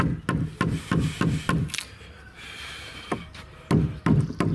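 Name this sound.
mallet on chisel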